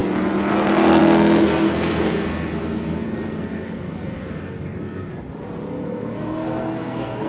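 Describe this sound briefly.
A pack of hot rod class stock cars racing past on a short oval track, the engines swelling loud as the cars come through the turn and fading as they pull away.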